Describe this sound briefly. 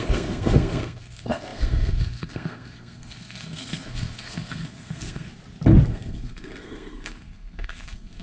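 Cardboard packaging being torn and plastic wrap crinkling as a long part is unpacked by hand, with scattered small clicks. One sharp knock.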